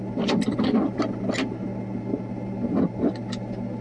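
Hands pressing 3D-printed plastic lock parts together and closing a one-handed bar clamp on them: a scatter of short clicks and knocks, busiest in the first second and a half and again around three seconds in, over a faint steady hum.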